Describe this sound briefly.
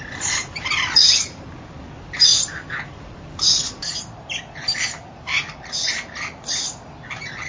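Parrots calling.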